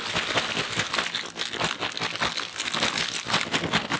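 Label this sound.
plastic bag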